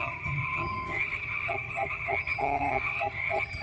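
Frog croaking: a run of short repeated calls, about two or three a second.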